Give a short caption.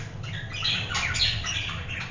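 Budgerigars chattering together: a dense, continuous run of quick chirps, warbles and sharp short calls that swells and eases in bouts.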